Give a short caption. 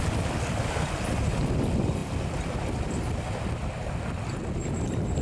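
Fishing trawler's diesel engine running as the boat moves off under power, its propeller churning the water at the stern, with wind buffeting the microphone.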